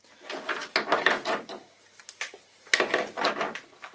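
Handling noise in two bursts of about a second and a half each: rustling and scraping with small clicks as hands work on the rudder cable inside a carbon-fibre kayak's cockpit.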